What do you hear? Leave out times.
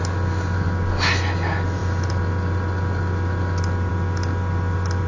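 Steady low electrical hum with a faint buzz of steady higher tones underneath.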